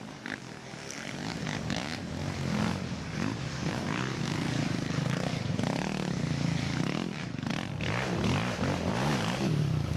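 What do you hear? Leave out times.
Several racing sport quads passing one after another, their engines revving hard with the pitch rising and falling as they accelerate through the sand ruts. There are two brief lulls between machines.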